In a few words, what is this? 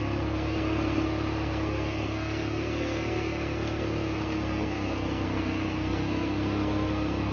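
ATV engine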